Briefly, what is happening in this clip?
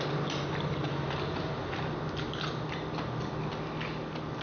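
Close-up chewing and wet mouth sounds of someone eating boiled seafood, with scattered small smacks and clicks over a steady low hum.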